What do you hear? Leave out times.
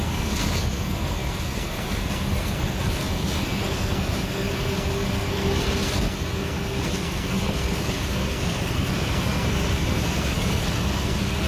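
Bus engine and road noise heard from inside the cab at highway speed: a steady, loud low drone.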